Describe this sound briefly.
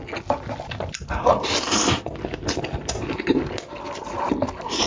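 Close-miked eating: biting into a steamed soup dumpling and pieces of fried stuffed bread, and chewing, with irregular bites and mouth sounds throughout.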